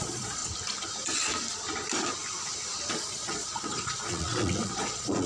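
Kachoris deep-frying in oil in a steel kadhai: a steady faint sizzle of bubbling oil, with a few light clicks of a metal slotted spoon against the pan.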